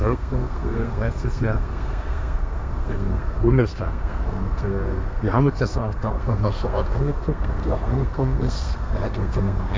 Weetfeld, Hamm, Germany - Weetfeld earth in Berlin...
We are visiting here an environmental memorial so to say. The drone of the motorway hangs in the air. On invitation of the Weetfeld Citizens Organisation in 2000, Dieter Wiefelspitz, a Member of Parliament had taken a sample of Weetfeld earth here and took it with him to Berlin. An art project in the Parliament there gathers earth and local stories from all over the country. “This way, we could saved at least one small part of Weetfeld earth …”, Rudi and Stefan say ironically.
An einem Mahnmahl des Landschaftsschutzes…
“Citizen Association Against the Destruction of the Weetfeld Environment”
(Bürgergemeinschaft gegen die Zerstörung der Weetfelder Landschaft)